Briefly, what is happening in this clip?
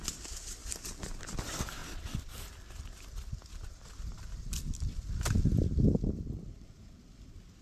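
A wounded grouse flapping its wings hard against the ground in rapid bursts, mixed with hurried footsteps and handling on a dirt trail.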